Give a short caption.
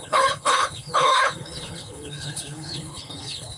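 Chickens kept in the house: young chicks peep in quick, high calls throughout.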